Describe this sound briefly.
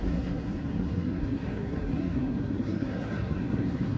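Double-stack intermodal freight train of container well cars rolling past a grade crossing, a steady rumble of steel wheels on rail, heard from inside a car.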